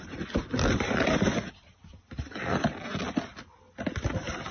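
Handling noise as a small drone is packed into its cardboard box: irregular scrapes, rustles and sharp knocks, broken by a couple of brief silent gaps.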